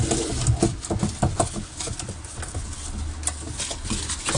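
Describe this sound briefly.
Domestic pigeons cooing repeatedly in a loft, with scattered light clicks and scuffs.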